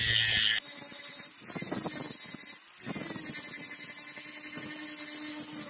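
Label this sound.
angle grinder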